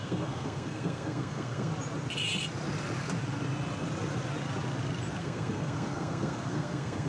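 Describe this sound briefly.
Loud, steady din of a large marching crowd, many voices at once. Vehicle horns toot briefly now and then.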